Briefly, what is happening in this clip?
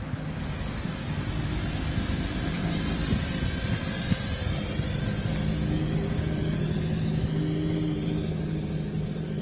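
Truck-mounted mosquito sprayer running on a pickup as it drives slowly past: a steady engine hum under a broad hiss, growing louder as it comes close.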